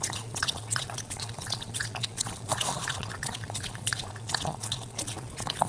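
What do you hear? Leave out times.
Small dog lapping liquid from a ceramic plate: a quick, continuous run of wet licking clicks.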